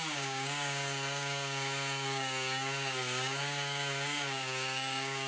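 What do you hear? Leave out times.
Gasoline chainsaw with a long bar cutting through a large tree trunk, its engine running near full throttle. The pitch drops and recovers several times as the chain loads up in the cut.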